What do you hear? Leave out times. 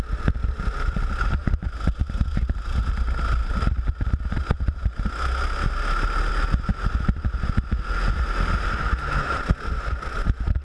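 Rental go-kart engine running steadily at speed, heard close up from on board the kart, with a constant low rumble beneath a steady engine drone.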